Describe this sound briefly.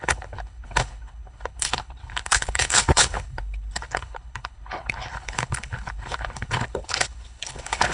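Hands crinkling and rustling a glossy plastic poly mailer bag while a sticker label is peeled off its backing and pressed and smoothed onto it, in bursts of crackly plastic noise.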